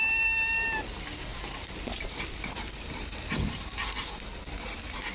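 Curry spice base frying and sizzling in a non-stick pan while a metal spoon stirs it, with small clicks of the spoon against the pan. A high, steady-pitched call sounds for about the first second.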